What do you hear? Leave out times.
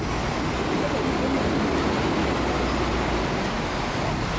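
Busy city-avenue traffic noise: a steady rumble and hiss of passing vehicles on wet road, with faint voices of passers-by.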